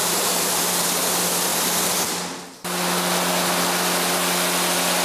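Pressure washer spraying a high-pressure jet of water onto a car's rear glass and tailgate, a loud steady hiss over the hum of its pump. The spray cuts out briefly about two seconds in, starts again, and stops near the end.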